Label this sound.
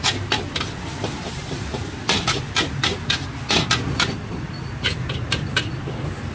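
wok spatula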